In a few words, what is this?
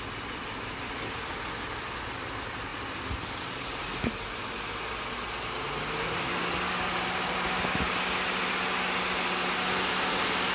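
car engine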